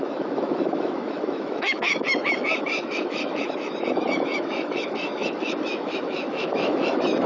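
Peregrine falcon calling: a fast run of short, harsh notes, about six or seven a second, starting about one and a half seconds in. A steady low background rush lies under the calls.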